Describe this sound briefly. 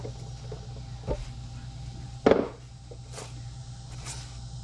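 Hands working around a water heater's top fittings: scattered light clicks, taps and scrapes.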